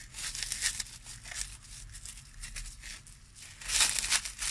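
Plastic cling film crinkling as it is wrapped around a potato and twisted at the ends, with a louder rustle about four seconds in.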